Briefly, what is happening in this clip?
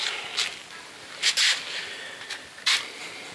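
A few short rustles of fabric and handling noise as blankets are shifted around the kittens.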